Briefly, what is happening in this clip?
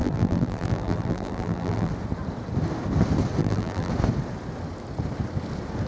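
Wind buffeting the microphone, a fluctuating low rumble throughout, with indistinct voices faintly underneath.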